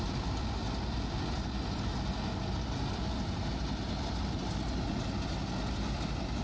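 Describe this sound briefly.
Mahindra Arjun Novo 655 DI tractor's four-cylinder diesel engine running steadily under load, driving a tractor-mounted paddy harvester as it cuts rice, with the harvester's machinery running along with it.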